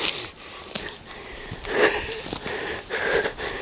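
Footsteps and brushing through dry scrub and leaf litter while walking, with a person breathing heavily through the nose. A few short louder rustles or breaths stand out, about a quarter second in, around two seconds in and a little after three seconds.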